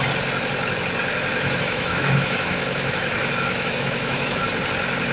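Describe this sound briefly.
JCB backhoe loader's diesel engine running steadily under working load while its bucket digs and loads broken road concrete. Scattered knocks and clanks of bucket and rubble come through.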